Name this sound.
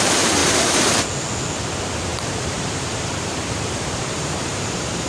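stream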